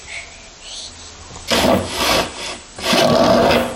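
Rough rubbing and scraping noise in three short bursts in the second half, the last one the longest and loudest.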